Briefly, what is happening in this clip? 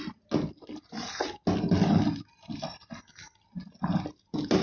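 A ladle stirring soup in a steel pot, giving irregular scrapes and clicks against the pot, as beaten egg is drizzled in to set into ribbons.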